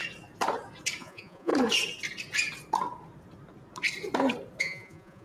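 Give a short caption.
Tennis rally on a hard court.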